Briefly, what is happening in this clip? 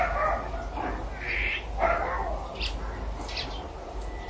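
Azure-winged magpies giving a string of short, harsh calls in quick succession.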